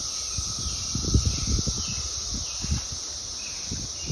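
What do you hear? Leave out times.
Chorus of periodical cicadas: a steady high-pitched drone, with scattered low thumps.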